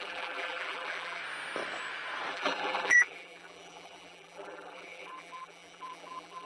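Steady rushing noise inside an F-15C Eagle's cockpit. About two and a half seconds in comes a sharp, short beep, the loudest sound here. After it the rush drops and a steady tone beeps on and off in an uneven pattern.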